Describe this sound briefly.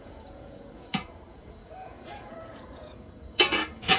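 Chickens clucking.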